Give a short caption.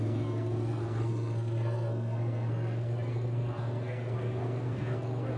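Engines of a field of sport modified dirt-track race cars running in a steady drone, without sharp revving or breaks.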